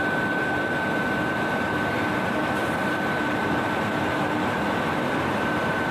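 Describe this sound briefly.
FS E656 electric locomotive running at a standstill.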